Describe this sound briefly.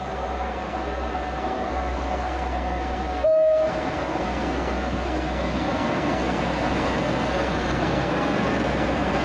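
A British Rail Class 57 diesel locomotive approaches and passes, growing louder.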